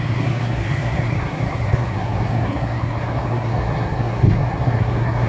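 ST44 'Gagarin' diesel locomotive (M62 type, two-stroke V12) droning steadily in the distance as it approaches with a tank-wagon train, with a brief knock about four seconds in.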